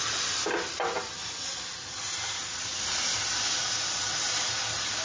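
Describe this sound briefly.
Oxy-fuel cutting torch hissing steadily as it cuts through a steel truck frame member.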